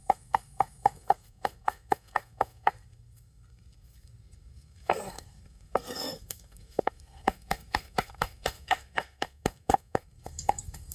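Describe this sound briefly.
Knife chopping food on a cutting board: a few scattered chops.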